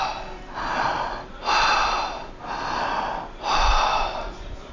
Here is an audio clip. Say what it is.
Sound effects > Human sounds and actions
Breathing in and out